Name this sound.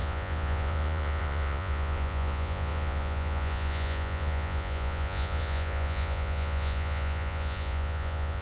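diesel engine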